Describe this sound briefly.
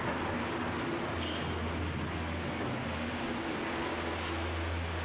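Von Roll detachable gondola cabin running up the cable with a steady low hum and rumble.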